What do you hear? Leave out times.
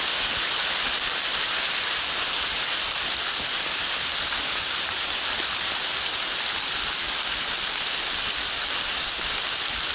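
Steady spring rain falling on forest leaves.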